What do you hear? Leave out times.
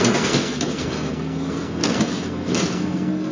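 New Flyer D40LF diesel city bus from inside near the front.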